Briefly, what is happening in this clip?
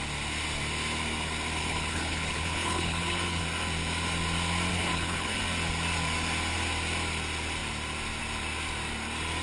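ATV engine running steadily under load as it drives through a shallow pond, with water spraying and splashing against the machine.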